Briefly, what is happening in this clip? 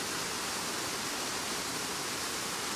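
Loud, steady rushing of the flooded Wairua River's fast water, an even unbroken noise.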